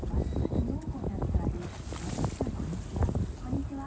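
Wind buffeting the microphone and sea noise on a fishing boat, with many short knocks and a hissing rush of water about two seconds in. People are talking in the background.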